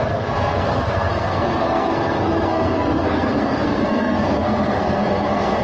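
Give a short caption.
Intermodal freight train cars rolling past steadily on the BNSF main line, a continuous even rumble of wheels on rail.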